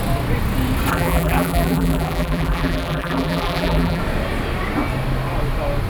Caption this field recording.
Beverage shop, in front of the intersection, Traffic Noise, Sony PCM D50 + Soundman OKM II